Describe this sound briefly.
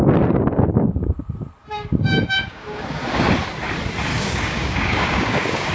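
Wind buffeting the microphone.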